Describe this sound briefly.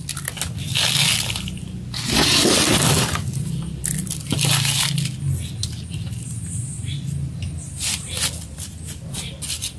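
Potting soil being scooped into a plastic nursery pot and pressed down by hand around a plant's roots. The soil rustles and crunches on and off.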